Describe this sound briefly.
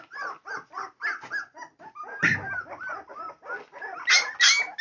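A litter of young American Pit Bull Terrier puppies whining and crying, short high rising-and-falling whimpers one after another.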